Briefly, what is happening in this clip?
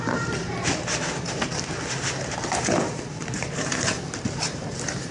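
Cardboard shipping box and its plastic packing tape being handled and pulled open.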